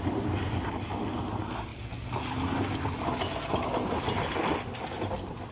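A vehicle engine running hard with a steady low rumble, mixed with a metallic rattling.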